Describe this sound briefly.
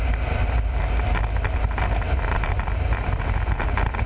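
Cockpit noise of a KAI T-50B jet trainer in flight during an aerobatic display: a steady rush of engine and airflow noise with a faint turbine whine that shifts in pitch and drops out a few times.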